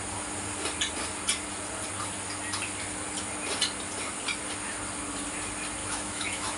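Eating by hand: scattered, irregular small clicks and taps of chewing and fingers against plates, over a low steady hum.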